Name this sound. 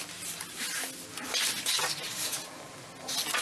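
paper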